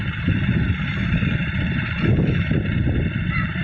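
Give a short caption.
Small petrol engine driving a portable rice thresher, running steadily as rice stalks are fed into the spinning threshing drum.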